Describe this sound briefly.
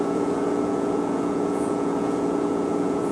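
Laundry machine running with a steady hum of several tones.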